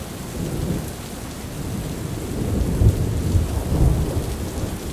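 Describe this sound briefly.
Thunderstorm: steady rain hissing throughout.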